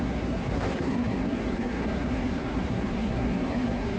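Steady mechanical room hum with one sharp thump about a second in.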